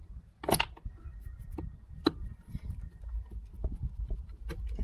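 A screwdriver clicking and scraping against the metal body of a Trabant carburetor as it is worked on by hand: a handful of sharp clicks and taps, the loudest within the first second, over a low rumble.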